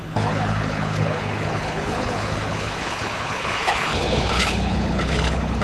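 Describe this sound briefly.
A truck engine idling with steady low humming tones, mixed with indistinct voices; the sound changes abruptly at several cuts.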